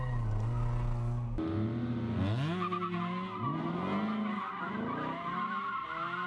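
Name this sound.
drifting car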